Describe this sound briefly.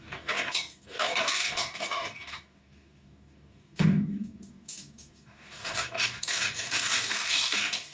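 Plates, glasses and cutlery clinking and clattering in irregular knocks as dishes are handled and put away from a wire dish rack.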